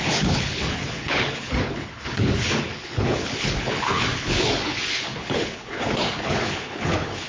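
Thuds of bodies, knees and hands landing on foam mats and bare feet stepping as aikido partners throw and pin each other. Several separate impacts, the loudest about two and a half seconds in.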